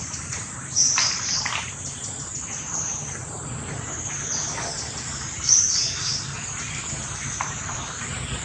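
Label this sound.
insects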